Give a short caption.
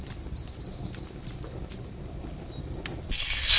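Pork tenderloin pieces sizzling in hot oil on a griddle plate over a campfire. After a quiet stretch.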